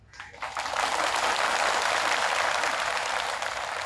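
Crowd applauding, starting about half a second in, running steadily and easing off slightly near the end.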